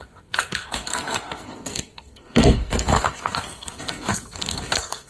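Clear plastic packaging sleeve crinkling and rustling as it is opened and handled, with irregular sharp crackles, the loudest about two and a half seconds in.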